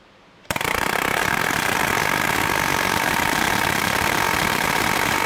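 Metabo HPT pneumatic palm nailer hammering rapidly and steadily against a steel test anvil. It starts about half a second in and keeps a fast, even stream of blows.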